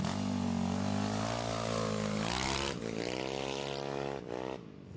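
Stage6-tuned Yamaha Cygnus scooter engine being revved: the revs swell and fall back several times, with a sharp drop about two and a half seconds in, then sink back to idle near the end.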